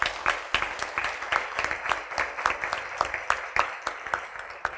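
Audience applauding, many hands clapping together, fading away near the end.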